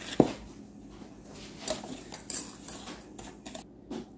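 Wire whisk in a metal mixing bowl: one sharp knock against the bowl about half a second in, then faint scraping and ticking as a dry flour, baking powder and sugar mix is stirred.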